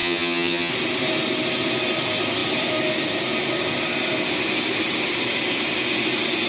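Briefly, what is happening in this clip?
Vertical turret lathe running steadily while turning the bore of a large bronze sleeve, giving a constant mechanical drone.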